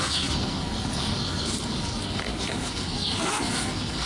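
Nylon carp sling rustling as it is handled on an unhooking cradle, with a few short, soft handling noises scattered through it.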